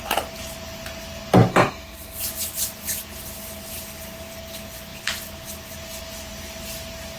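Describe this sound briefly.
A few soft rustling taps.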